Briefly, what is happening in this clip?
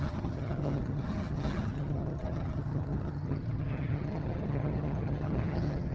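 Wind noise buffeting the microphone of a camera carried fast down a groomed ski run: a loud, steady low rumble with the rushing hiss of sliding over snow.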